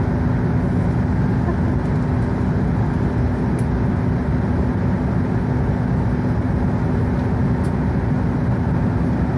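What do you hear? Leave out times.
Cabin noise of an Airbus A380 taxiing: its Rolls-Royce Trent 900 engines running at taxi power together with the cabin air, a steady rumble with a constant low hum.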